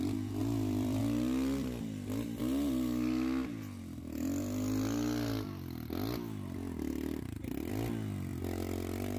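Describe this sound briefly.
Rusi trail motorcycle engine revved hard again and again under load.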